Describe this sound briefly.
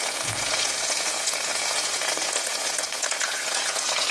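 Chopped garlic sizzling in hot oil in an aluminium pan, stirred and scraped with a wooden spatula.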